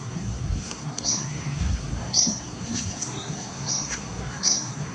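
A bird chirping: short, high chirps repeating about once a second.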